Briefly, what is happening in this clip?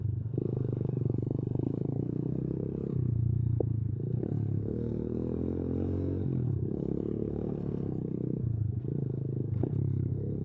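Single-cylinder four-stroke engine of a 125 cc pit bike running under throttle on a rough dirt trail, its revs rising and falling again and again. The bike rattles and knocks over the bumps.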